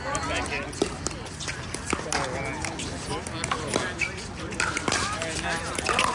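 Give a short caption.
Pickleball rally: repeated sharp pops of paddles striking the plastic ball, irregularly spaced, with people talking in the background.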